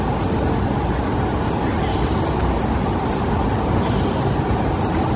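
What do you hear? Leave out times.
Insects chirping.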